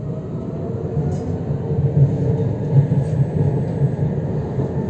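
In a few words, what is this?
tram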